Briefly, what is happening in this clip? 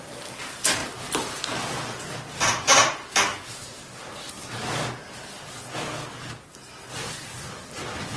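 Irregular knocks, rubs and scrapes from hands at work.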